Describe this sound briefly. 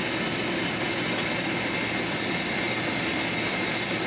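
Steady jet turbine whine and rush from a Boeing 737 Business Jet during pushback by a tug: a constant hiss with thin high whining tones, unchanging in pitch and level.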